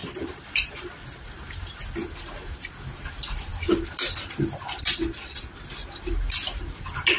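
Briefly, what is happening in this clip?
Close-miked eating sounds: wet lip smacks, mouth clicks and chewing from eating cocoyam fufu with slimy ogbono soup by hand.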